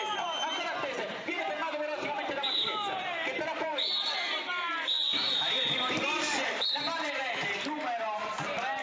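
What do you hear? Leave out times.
Many voices of spectators and players talking and shouting over one another, with no single clear speaker. A few sharp knocks come in the later part.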